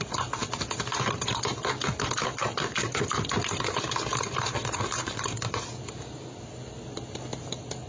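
A spoon stirring a runny egg-and-milk batter in a plastic cup: quick, irregular clicking and tapping of the spoon against the cup's sides. It stops about five and a half seconds in, leaving only a few faint clicks.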